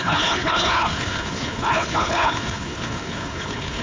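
Players shouting calls during rugby play: two bursts of loud, high-pitched shouts, about a second in and again around two seconds, over a steady background hiss.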